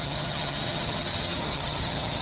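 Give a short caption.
Stationary wheat threshing machine and its driving engine running steadily, a loud continuous mechanical drone.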